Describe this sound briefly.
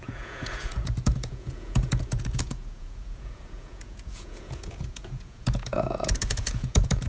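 Typing on a keyboard.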